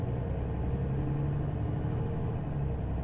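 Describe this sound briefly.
City bus heard from inside the cabin, its engine idling steadily with a low hum.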